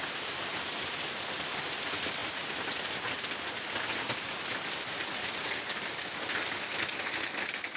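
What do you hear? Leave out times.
Heavy hailstorm pelting down: hail and rain striking the ground and foliage as a steady, dense hiss of countless small impacts.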